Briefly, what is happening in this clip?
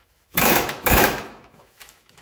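Pneumatic air hammer chiselling through the spot welds of a rusted rocker panel cover on a Chevy Silverado, to split the old panel off.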